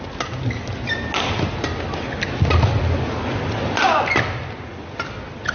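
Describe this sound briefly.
Badminton rackets striking the shuttlecock during a fast doubles rally.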